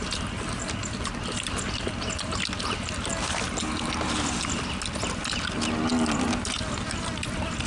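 Three short, low animal calls about three and a half, five and a half and seven and a half seconds in, the middle one rising and falling in pitch, over frequent light clicks and taps.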